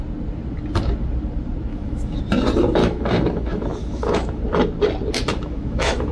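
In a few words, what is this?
Lego bricks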